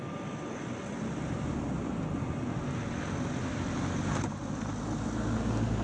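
A car approaching on a snow-covered road and passing close by, its engine and tyres growing louder as it nears. A brief rush of noise comes about four seconds in.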